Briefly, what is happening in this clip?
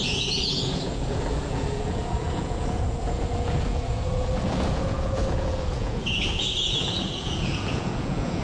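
Electric go-kart driven hard: a steady motor whine that rises and falls in pitch with speed over the rumble of hard tyres on a concrete floor.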